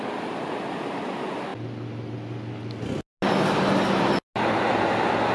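Steady rushing outdoor noise, then the diesel engine of an Akita Nairiku Railway railcar idling at the platform with a steady low hum. The sound cuts out twice for a moment.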